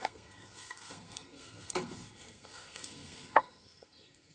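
Wooden rolling pin rubbing over flatbread dough on a floured wooden board, with a few knocks of wood on wood. The loudest is a sharp knock about three and a half seconds in, after which the rubbing stops.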